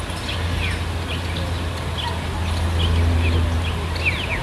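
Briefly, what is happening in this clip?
Small birds chirping in short, scattered calls over a low steady hum.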